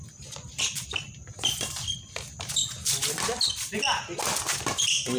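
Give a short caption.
Badminton rally.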